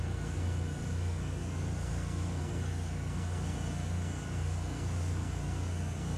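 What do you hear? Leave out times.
Charter fishing boat's engine running steadily, a loud low drone.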